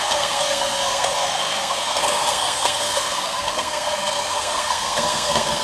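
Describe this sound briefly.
Sawmill band saw running and cutting lengthwise through a log, a steady whine over an even rushing noise that holds at one level throughout.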